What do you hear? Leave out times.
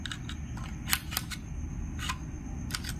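Irregular sharp plastic clicks and scrapes as the arc chutes of a moulded case circuit breaker are pried out with a screwdriver and fingers, over a low steady hum.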